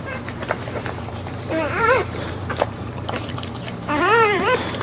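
Newborn boxer puppy squealing while its mother licks it: a short cry at the start, another about two seconds in, and a longer wavering cry about four seconds in, with small wet licking clicks in between.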